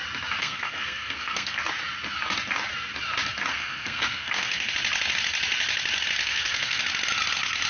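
Battery-powered crawling soldier toy figures clicking and rattling as their small motors and plastic gears drive their arms and legs across a hard floor; about halfway through a denser, faster, even rattle sets in.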